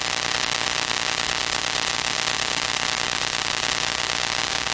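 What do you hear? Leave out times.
Steady hiss with a faint constant hum underneath and no other sound: the noise floor of a silent home-movie film transfer.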